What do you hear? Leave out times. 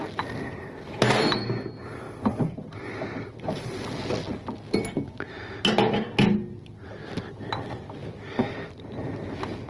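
Irregular metal clicks, clinks and knocks as a shock bolt and spacer are worked by hand into the lower shock mount of a motorcycle's swingarm.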